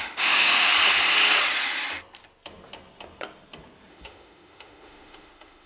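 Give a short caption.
Single-serve blender with the cup pressed onto its motor base: a brief pulse.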